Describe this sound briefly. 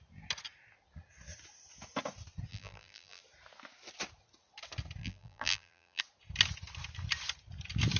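Ramrod pushing a tight-fitting patched ball down a muzzle-loading rifle's barrel.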